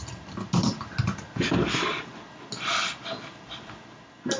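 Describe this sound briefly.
Typing on a computer keyboard.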